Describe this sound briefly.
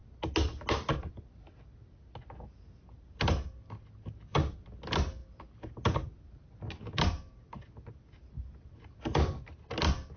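Irregular small clicks and taps of plastic and metal parts being handled as fingers fit the carburetor linkage on a STIHL MS210 chainsaw.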